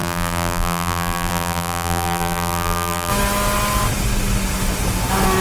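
Race car engine heard from inside the cabin, running hard at high revs, its pitch climbing steadily for about four seconds. It eases off briefly, then pulls again, with a short knock near the end.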